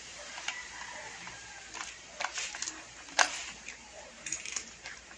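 A cat chewing and crunching dry, crispy junk-food snacks: irregular crisp crunches and crackles, the sharpest about three seconds in.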